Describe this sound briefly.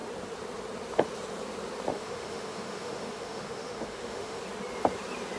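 Steady hum of a honeybee colony buzzing over an opened hive during a frame-by-frame inspection, with a few faint sharp clicks scattered through it.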